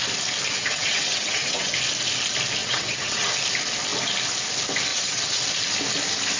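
Hilsa fish steaks sizzling steadily as they fry in mustard oil in a kadai, with the wooden spatula working in the pan as the lightly fried pieces are lifted out.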